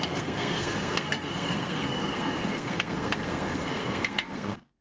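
Steady noisy background of a street food cart, with light clicks and taps as a small knife trims and peels a red onion by hand. The sound cuts out abruptly near the end.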